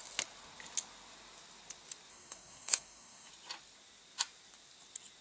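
Small plastic toy miniature pieces clicking and tapping against each other and the tabletop as they are handled: about a dozen light, sharp clicks scattered irregularly, the loudest about two and a half seconds in.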